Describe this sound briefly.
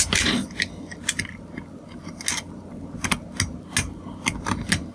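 Pen-style precision electric screwdriver driving small screws into standoffs. Its motor whines steadily in three runs.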